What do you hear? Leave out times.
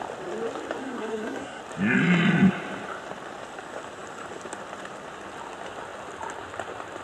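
Red deer stags roaring in the rut.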